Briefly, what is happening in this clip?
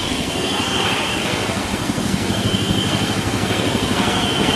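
Bell 212 helicopter's two-bladed main rotor beating in a fast, steady pulse with turbine engine noise, growing louder as the helicopter approaches.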